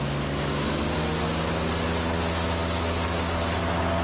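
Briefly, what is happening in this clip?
Safari tour bus engine running steadily, heard from on board.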